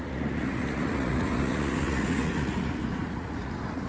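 A car driving past on the street, its tyre and engine noise swelling and then fading around the middle.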